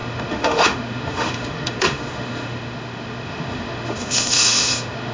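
A single-dose hopper scrapes into the grinder's collar and twists into place with a sharp click about two seconds in. Near the end, coffee beans pour from a steel scoop into the hopper with a brief rattle.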